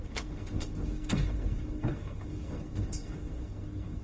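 Passenger train running, heard from inside the carriage: a steady low rumble with a faint hum, broken by a few sharp clicks and knocks.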